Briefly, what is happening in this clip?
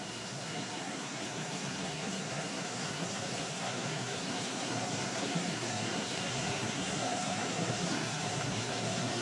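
Automatic tunnel car wash heard from inside a car.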